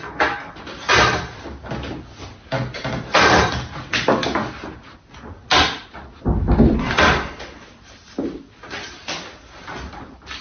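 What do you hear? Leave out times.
Scattered knocks, clicks and scrapes of a click-fit pleated blind's frame rails being handled and pushed together on a wooden table.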